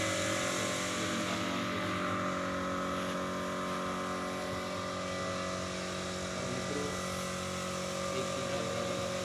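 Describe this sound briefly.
A motor running steadily, giving an even mechanical hum that does not change.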